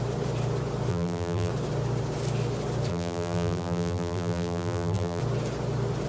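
A steady low hum with a slight regular pulse, over which come a few faint sharp ticks: the little clicks of a scored glass bottle cracking along its score line as it is heated over a candle flame.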